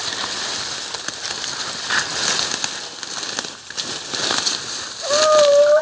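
Tall grass and sedge rustling and crackling against someone pushing through it on foot, dry stems snapping. About five seconds in, one short, slightly rising cry cuts through, likely from one of the hunting dogs.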